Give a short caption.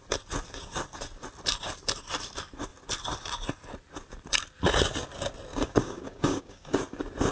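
Crunching and chewing of soft, frosty foam ice bitten from a frozen star-shaped slab: a dense run of sharp, close crackles and crunches, with louder bites now and then.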